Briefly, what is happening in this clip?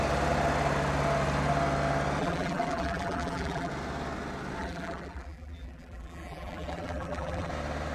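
Mercedes-Benz Unimog 421's diesel engine running as the truck crawls off-road over gravel and up a sandy slope.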